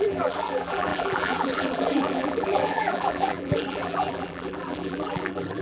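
Several voices shouting and calling over one another on a football pitch during open play, with a couple of short knocks partway through.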